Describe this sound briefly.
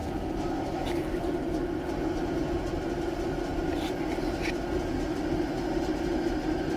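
Waste oil furnace burning at high heat, a continuous low rumble and hum from its burner, with a few faint ticks now and then.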